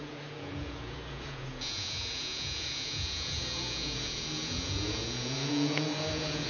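Electric tattoo machine buzzing steadily, switching on about one and a half seconds in.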